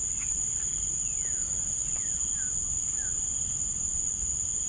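Steady high-pitched insect drone from the rice fields, unbroken, with a few faint short chirps that slide downward in pitch.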